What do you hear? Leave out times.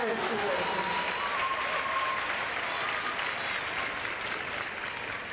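Tennis rally on an indoor court.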